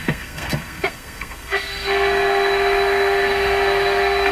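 A shortwave radio receiver being tuned onto a test signal: faint crackles and clicks at first, then, a little under two seconds in, the signal generator's steady modulation tone comes in through the radio's speaker and holds. The tone shows the set is tuned onto the generator's 16 MHz signal.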